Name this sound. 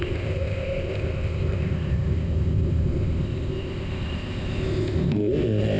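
truck engine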